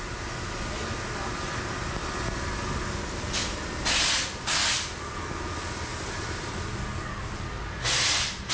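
Short hisses of compressed air, mostly in pairs about half a second apart, over a steady low machine hum.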